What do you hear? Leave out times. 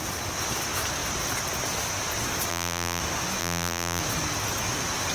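Rainforest insects buzzing in one steady high-pitched drone, over a soft hiss of leaves and a few faint scattered ticks.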